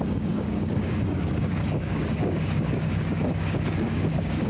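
A fishing boat's engine running steadily, with a low, even drone, and wind buffeting the microphone.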